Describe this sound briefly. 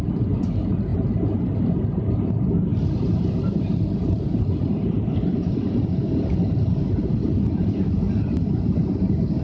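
Steady low roar of a jet airliner's engines and rushing air heard inside the passenger cabin on the approach to landing, with the flaps lowered.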